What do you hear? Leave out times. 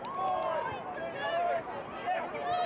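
Touch football players and sideline spectators calling and shouting to each other, several voices overlapping with no clear words.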